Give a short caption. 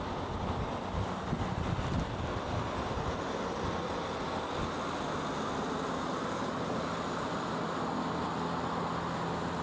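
Wind buffeting the microphone and road rush while riding a V Moto CUX electric scooter at speed.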